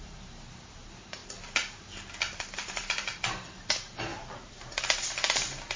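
A run of irregular light clicks and taps, with a quick flurry of them about five seconds in.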